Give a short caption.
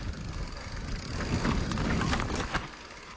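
Full-suspension mountain bike ridden over rocky dirt singletrack and slickrock, heard from a GoPro on the rider: wind buffeting the microphone, tyres crunching over dirt and stone, and the bike's chain and frame rattling and knocking over bumps. The rumble swells and eases as speed changes.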